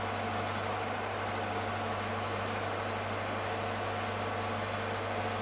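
Biogas-fuelled engine generator set running steadily, a loud even machine noise with a constant low hum, while it supplies power at 50 Hz and about 400 V.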